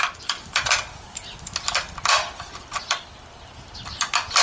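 .223 cartridges being thumbed one at a time into a rifle magazine, with irregular sharp metallic clicks as each round seats against the follower spring and the rounds scrape and tap together.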